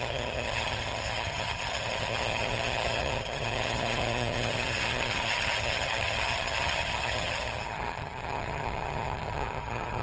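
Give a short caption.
Vintage car engine running at road speed, its pitch rising and falling with the throttle, over a steady rumble of wind and road noise.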